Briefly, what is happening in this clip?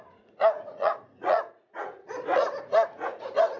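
Several dogs in shelter kennel runs barking over and over, many barks overlapping.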